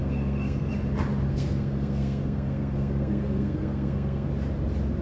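A steady low mechanical hum, even and unchanging, like a machine or motor running.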